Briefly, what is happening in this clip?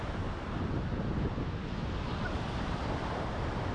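Atlantic Ocean surf.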